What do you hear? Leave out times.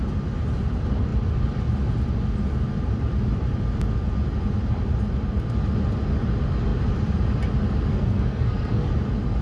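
Steady running noise of an E5/H5-series Shinkansen at speed, heard inside the passenger cabin: a low, even rumble.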